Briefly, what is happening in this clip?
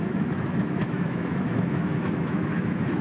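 Miniature ride-on park railway train running steadily, heard from aboard one of its open passenger cars: a continuous low rumble with a faint steady hum.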